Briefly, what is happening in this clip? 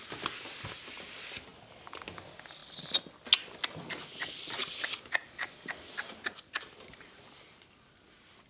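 Parcel handling.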